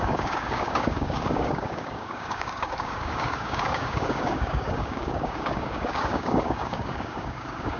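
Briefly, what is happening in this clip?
Motorbike riding along a rough dirt track: the engine runs steadily under wind noise on the microphone, with scattered knocks and rattles from the bumpy ground.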